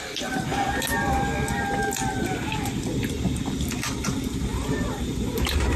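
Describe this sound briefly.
Sparse small clicks and cracks of hands breaking open and peeling small pieces of food, over a faint low background hum.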